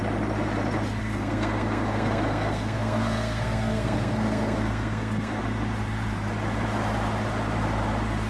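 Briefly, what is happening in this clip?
Komatsu PC35MR-2 mini excavator's diesel engine running steadily while the operator works the hydraulics, pressing the bucket down to lift the tracks off the ground.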